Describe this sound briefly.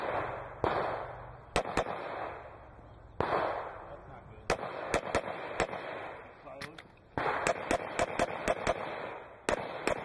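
Semi-automatic pistol fire in rapid strings of several shots each, separated by short pauses.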